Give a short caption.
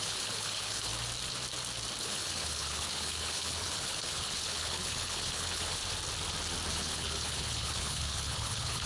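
Heavy rain pouring onto a wet street and pavement, a steady hiss.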